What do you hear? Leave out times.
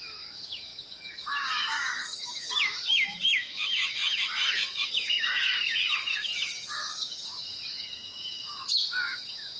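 Birds chirping and trilling in short bursts over a steady high-pitched hum.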